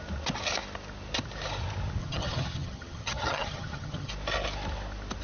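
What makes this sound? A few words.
digging bar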